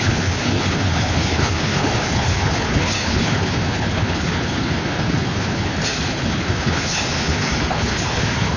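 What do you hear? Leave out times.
Florida East Coast Railway freight train rolling past at close range: a steady rumble and rattle of freight cars on the rails.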